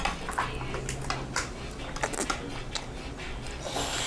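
Eating crab by hand: a quick, irregular run of small clicks, cracks and wet smacks from picking the shells apart and chewing.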